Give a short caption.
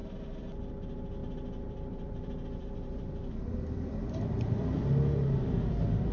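Mercedes-Benz O 530 G Citaro articulated bus heard on board.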